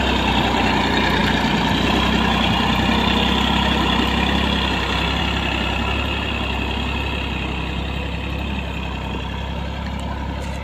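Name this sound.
tractor engine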